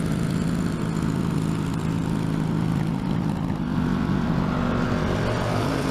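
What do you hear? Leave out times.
Walk-behind garden tiller's small petrol engine running steadily under load as its tines churn the soil, holding one steady pitch.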